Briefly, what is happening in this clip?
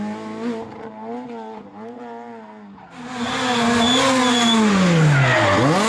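Rally car engines at full throttle on a tarmac stage, the revs climbing through upshifts and dropping sharply on downshifts into corners. There are several cars in turn.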